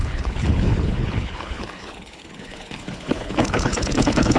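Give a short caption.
Polygon Siskiu T8 mountain bike rattling over a rough dirt trail.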